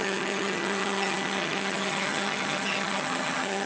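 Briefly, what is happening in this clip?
Thickness planer running with a steady hum.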